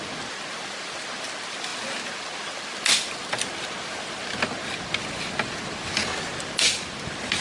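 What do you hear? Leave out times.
Bamboo strips clacking and tapping against upright bamboo stakes as they are woven into a round frame.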